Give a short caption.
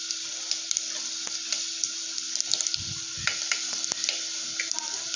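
Tempering (phodni) of garlic, curry leaves, mustard seeds, cumin and asafoetida sizzling in hot oil in a pot: a steady hiss broken by many irregular small pops and crackles.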